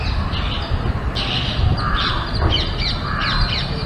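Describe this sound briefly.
Birds calling outdoors.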